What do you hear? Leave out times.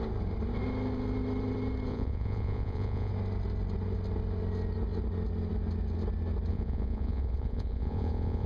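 Air-cooled 2.0-litre Porsche 914 flat-four on dual Weber carburettors, heard from onboard a VW Ritter buggy while driving.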